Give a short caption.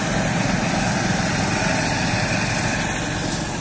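Road traffic.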